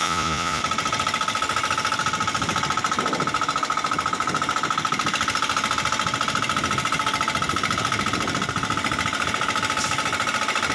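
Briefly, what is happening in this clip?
Small fishing boat's engine running steadily with a fast, even pounding, and water splashing and churning at the hull as a net is pulled up alongside.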